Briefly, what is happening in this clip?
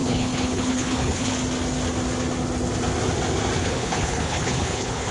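John Deere 9500 combine harvester running as it harvests standing corn, a steady machine drone with a constant hum.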